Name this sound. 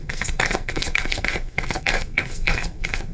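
shuffling cards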